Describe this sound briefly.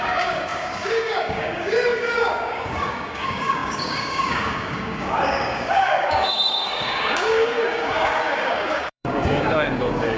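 Basketball game in an echoing gym: the ball bouncing on the hardwood court, with players and spectators calling out.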